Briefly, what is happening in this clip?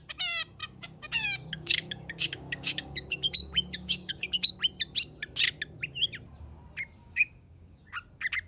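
Long-tailed shrike (cendet) singing a fast, continuous chatter of short, sharp notes.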